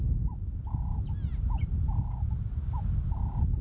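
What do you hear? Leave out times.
A wild animal calling in long series of short, repeated pitched calls over a heavy low rumble.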